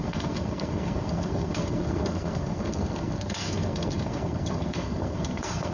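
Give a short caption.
Wood logs burning in an open fireplace: irregular sharp crackles and pops over a steady low sound of the flames.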